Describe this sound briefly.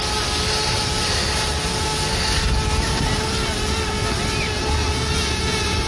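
Quadcopter drone's propellers buzzing steadily as it climbs.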